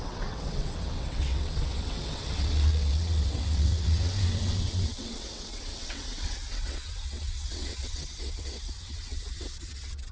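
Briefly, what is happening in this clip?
Steady outdoor hiss.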